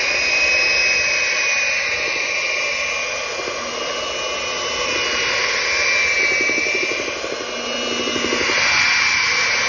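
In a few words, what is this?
hand mixer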